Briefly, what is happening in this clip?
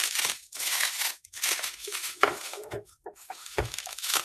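Black plastic wrapping crinkling and crackling as it is pulled and torn off by hand, in irregular bursts.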